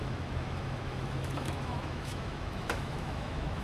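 A steady low hum of a running motor under a noisy background, with a sharp click about three seconds in.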